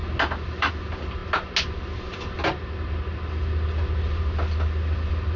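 Six short, sharp knocks and clinks from tools and parts being handled during a motorcycle engine swap, most of them in the first three seconds and one near the end, over a steady low hum.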